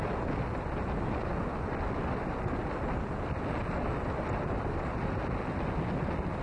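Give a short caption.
Steady wind rushing over the microphone on the open roof deck of a descending cable car, a constant low rumbling noise with no distinct mechanical beat.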